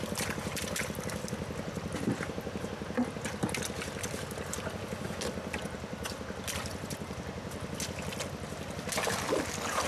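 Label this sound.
water splashing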